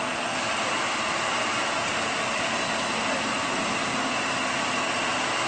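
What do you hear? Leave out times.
Multi-head stone polishing machine running: a steady, even mechanical noise from its motors and spinning polishing heads, with a faint steady high whine and stretches of extra hiss that come and go.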